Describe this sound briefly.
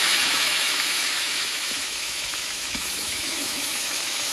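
Chicken drumsticks frying in hot oil in a large pot.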